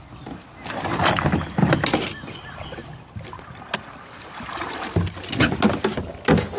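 Water splashing as a man climbs out of a plastic kayak and steps into a shallow river, a rushing swash about a half to two seconds in, then a few sharp splashes and knocks near the end.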